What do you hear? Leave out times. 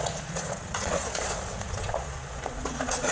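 A metal ladle scrapes and clinks against an aluminium pot at irregular intervals while it stirs and turns pieces of pig's trotter in a thick braising sauce.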